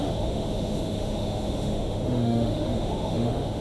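Loud, steady background rumble with faint, indistinct voices in it.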